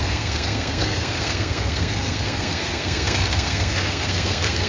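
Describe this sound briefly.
Hailstorm: small hail falling steadily, pattering on broad shrub leaves and the ground as a dense hiss of tiny ticks, with a low rumble underneath at times.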